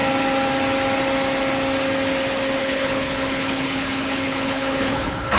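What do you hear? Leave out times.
Schwing KSP piston pump system running: a steady mechanical hum and whine with several held tones and a low hum that shifts in level.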